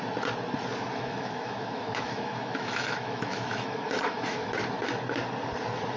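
A spoon knocking and scraping against a mixing bowl as the last of the cake batter is worked out into a tube pan: scattered sharp clicks, with several in quick succession about four seconds in, over a steady background hum.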